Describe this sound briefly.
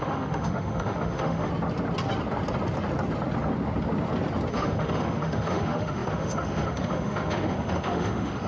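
Sany SY265C LC excavator's Cummins QSB6.7 six-cylinder diesel engine running steadily, a constant low hum.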